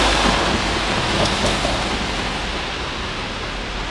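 Steady hiss of traffic on rain-wet city streets, tyres swishing on wet asphalt, with wind rumbling on the microphone. The noise eases a little after about two and a half seconds.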